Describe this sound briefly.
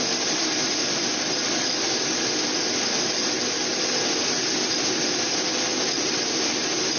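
A ⌀70 LDPE blown-film extruder line running: a loud, steady mechanical drone with a strong airy hiss from its drive motors and cooling-air blower, and a few steady tones.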